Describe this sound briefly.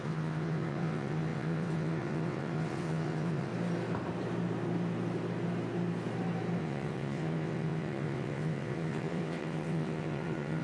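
Toronto Rocket subway train heard from inside the car as it pulls out of a station and picks up speed: a steady motor hum over the rumble of wheels on the track.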